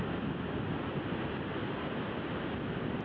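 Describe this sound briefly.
Steady, even rush of floodwater pouring through a large dam's fully opened spillway gates and crashing into the river below.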